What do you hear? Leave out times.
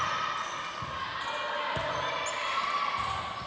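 Volleyball rally in a gymnasium: dull thuds of the ball being played, under shouts from players and spectators echoing around the hall.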